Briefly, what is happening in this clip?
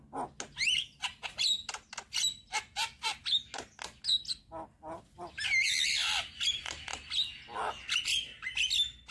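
Javan myna singing in a loud, varied run of rapid clicks, harsh squawks and whistled notes, with a few short pauses.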